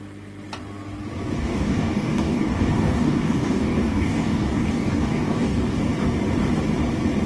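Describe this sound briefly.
A machine running with a steady motor hum.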